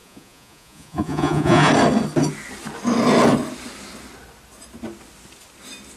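Old rusty steel files scraping across a wooden workbench as they are slid into place: a longer rasping scrape a second in and a shorter one about three seconds in, then a couple of light knocks.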